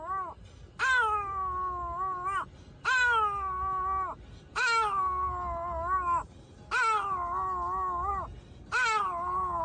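A small fluffy dog howling in a series of drawn-out yowls, about one every two seconds. Each starts sharply, slides down in pitch and turns up again at the end.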